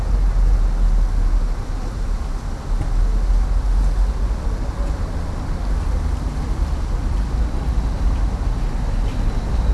20 October Square, Srem - PA system test
a PA system being set on the square. sound guy testing the system by playing some king of horn sound through it and talking into the microphone. (Roland R-07 internal mics)
Śrem, Poland